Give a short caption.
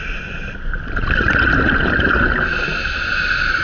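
Scuba diver's regulator breathing underwater.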